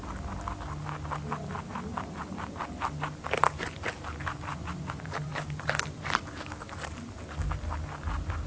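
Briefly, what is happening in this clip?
Rabbits chewing raw cabbage and carrot: a rapid, continuous run of small crisp crunching clicks.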